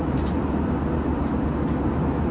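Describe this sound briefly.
Steady cabin noise of an Airbus A320 in flight: an even, low rush of engines and airflow heard from a passenger seat, with a faint steady high tone above it.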